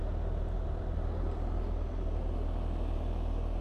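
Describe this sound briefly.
Portable 12-volt electric air compressor running steadily as it inflates a repaired tubeless scooter tyre up to about 30 PSI.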